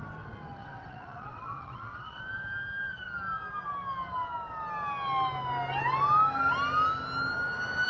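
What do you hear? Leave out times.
Sirens of emergency vehicles driving past in procession, several wailing at once with slow rising and falling pitch sweeps that overlap.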